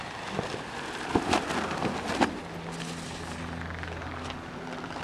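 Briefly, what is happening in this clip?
Wind buffeting an outdoor camcorder microphone.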